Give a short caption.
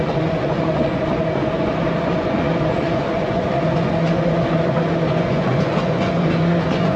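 Manx Electric Railway electric tramcar running along the line, a steady rumble with a droning hum of several tones.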